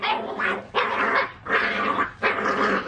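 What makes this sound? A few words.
puppy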